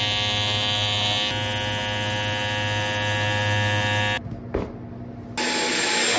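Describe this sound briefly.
Electric trimmer buzzing steadily as it shears the pile of a tufted rug, its pitch shifting slightly as it cuts.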